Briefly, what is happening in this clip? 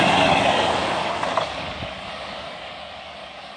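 Electric multiple unit local train sounding a short horn blast.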